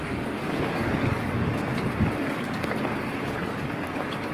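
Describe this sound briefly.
Steady rushing noise of riding a bicycle through a wet street in sleet: wind on the microphone and tyre hiss on wet paving, with scattered faint ticks.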